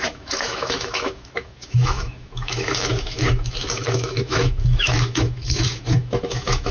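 Hands squishing and pressing clear sequin-and-bead slime into foam-bead slime, making irregular wet squelches and small crackles. A low hum joins about two seconds in.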